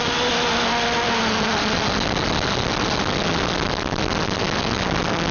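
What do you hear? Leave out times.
Loud drone of a multirotor's electric motors and propellers over a constant rush of air, as picked up by the craft's onboard camera.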